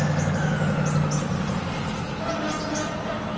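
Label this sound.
fire truck siren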